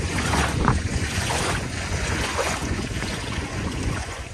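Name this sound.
waves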